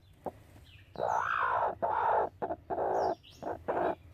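Broody hen disturbed on her nest, calling: short clucks, then several longer drawn-out calls from about a second in, one rising and falling in pitch.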